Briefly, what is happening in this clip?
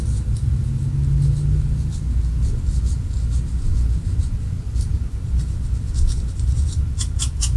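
Fine-tooth metal comb scratching along a dry scalp between loc parts, lifting dandruff flakes: short, scratchy strokes.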